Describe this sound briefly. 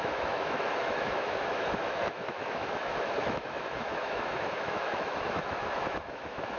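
Passenger train carriage running at speed: a steady rumble of wheels on rails with frequent clicks as the wheels pass over the track.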